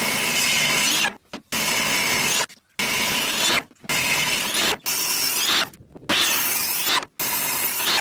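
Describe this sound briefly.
A sliding mitre saw and a benchtop table saw cutting wood, with the table saw ripping leg stock. The sound comes in a string of short snatches that start and stop abruptly.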